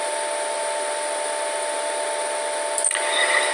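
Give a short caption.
Steady faint hiss and electrical hum of a desktop recording setup.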